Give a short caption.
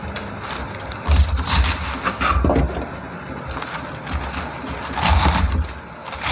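Knife cutting through napa cabbage onto a cutting board: crisp crunching cuts, each with a dull knock of the blade on the board, in two short clusters with pauses between them.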